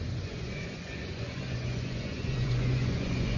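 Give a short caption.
Low, steady engine hum that grows gradually louder.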